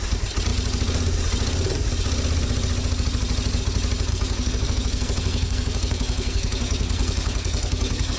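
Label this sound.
motorcycle engine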